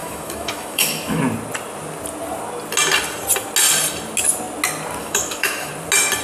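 Metal fork and steak knife clinking and scraping against a ceramic dinner plate as food is cut, a string of sharp clinks that comes thickest in the second half.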